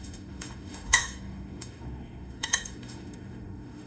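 Metal kitchen tongs clinking against an aluminium pot and a plate while crab legs and shrimp are served: a few separate sharp clinks, the loudest about a second in and two close together near three seconds in, over a faint steady hum.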